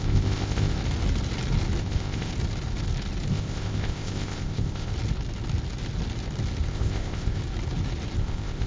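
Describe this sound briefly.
Heavy rain pelting a car's windshield and roof, heard from inside the moving car, with tyre and road noise underneath. The rain keeps up steadily throughout.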